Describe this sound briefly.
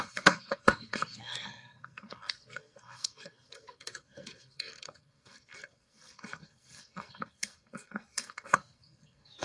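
Hands working dry, crumbly larvae feed in a plastic basin and handling a plastic sanitizer bottle used to moisten it.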